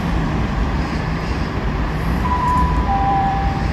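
Steady low rumble of a railway station platform, with a train approaching in the distance. About two and a half seconds in, two short clear tones sound one after the other, the second lower.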